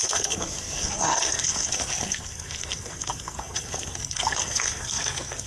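Water trickling and lapping among shoreline rocks, with a quick run of sharp clicks just at the start and scattered small ticks after.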